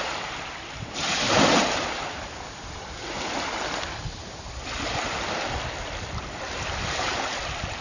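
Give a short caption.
Surf washing against a rocky shore.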